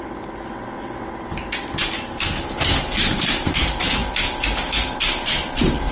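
A dog's claws clicking on a hardwood floor as it moves about, a steady run of sharp ticks about three a second that starts about one and a half seconds in.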